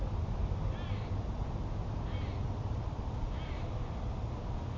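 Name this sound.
bird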